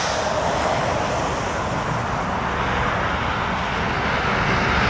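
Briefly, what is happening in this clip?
Heavy lorries, Volvo FH and Scania tractor units, driving past on a main road: a steady roar of diesel engines and tyre noise on wet tarmac.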